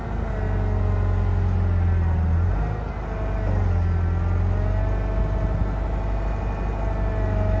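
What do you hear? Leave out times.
Atlas 1404 HD tracked excavator's diesel engine running steadily under a hydraulic whine that rises and falls as the boom, arm and bucket are worked.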